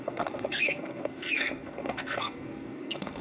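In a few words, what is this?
budgerigar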